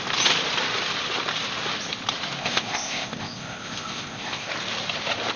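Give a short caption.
Rustling and crackling of large banana leaves being handled, with several short, high bird chirps in the background.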